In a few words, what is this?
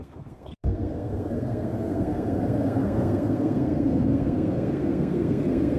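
tram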